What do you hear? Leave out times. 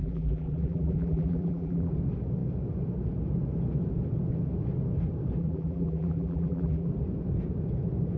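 Airliner cabin noise while rolling on the runway after landing: a steady low rumble of the jet engines and the wheels on the pavement.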